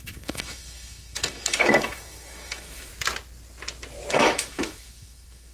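A handful of irregular clicks and knocks of something being handled, with a short rattle just before two seconds in and the loudest knock about four and a half seconds in.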